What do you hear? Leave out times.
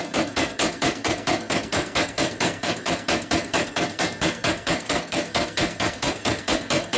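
Power hammer pounding a heated steel bearing race held in tongs, drawing it out into a knife blank.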